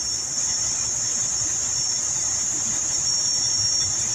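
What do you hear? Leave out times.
Cummins ISX diesel engine idling at about 650 rpm while its fuel rail pressure is driven up during a rail pressure test for a low common-rail-pressure fault.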